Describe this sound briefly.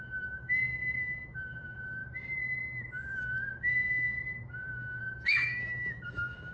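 A man whistling. First a slow rising note falls away.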